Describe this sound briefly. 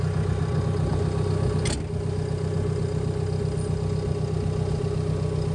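Caterpillar D5K2 XL dozer's diesel engine idling steadily, heard from the cab.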